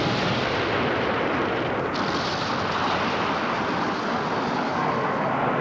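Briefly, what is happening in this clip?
Naval air-battle sound: aircraft engines droning under a dense, steady roar of gunfire and explosions.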